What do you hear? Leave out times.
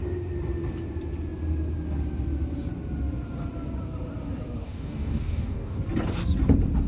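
Onboard running sound of a Seibu 2000 series electric train: steady wheel and floor rumble with occasional clicks over rail joints, and a whine that falls slowly in pitch as the train slows.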